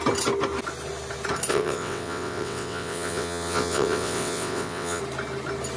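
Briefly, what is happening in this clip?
Flywheel-driven mechanical power press running with a steady hum.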